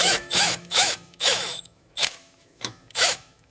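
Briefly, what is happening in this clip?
Milwaukee Fuel cordless ratchet working a rear suspension arm bolt.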